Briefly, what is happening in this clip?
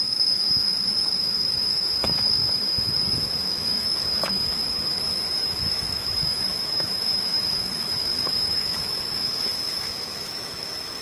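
A steady high-pitched insect drone.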